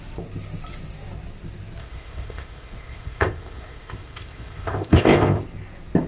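Light ticks and knocks of a plastic spatula against a nonstick frying pan. A loud clatter comes about four and a half seconds in, and one more knock near the end.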